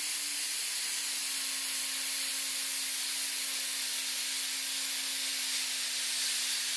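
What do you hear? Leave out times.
Angle grinder with a green abrasive disc running against the steel handles of lasting pincers, a steady hiss over a constant motor hum.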